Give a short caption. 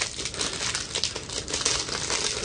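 Clear plastic bag crinkling continuously as hands handle it, with fine crackling throughout.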